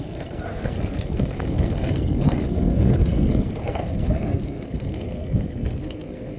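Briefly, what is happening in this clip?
Wind rushing over a helmet camera's microphone and a downhill mountain bike rattling over grass at speed.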